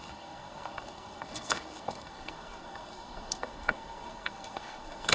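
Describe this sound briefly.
Scattered sharp clicks and taps of utensils at a braised-snack stall.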